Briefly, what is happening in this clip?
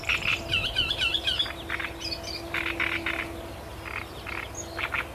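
A chorus of frogs croaking.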